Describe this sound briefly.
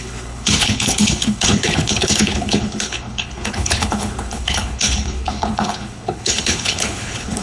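Typing on a Logitech wireless keyboard.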